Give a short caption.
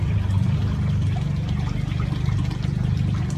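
Backyard garden ambience: a steady low rumble.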